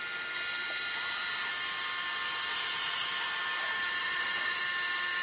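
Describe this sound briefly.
Smiths vertical gyro running: its spinning rotor gives a steady high whine of several pitches over a hiss, with a couple of faint brief glides in pitch.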